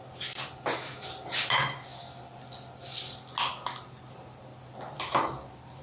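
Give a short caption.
Metal fork clinking and scraping against a glass bowl while mashing ripe bananas: faint, with a few sharp clinks.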